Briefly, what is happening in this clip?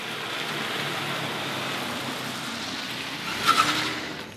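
Ford F-150 pickup truck running: a steady engine hum.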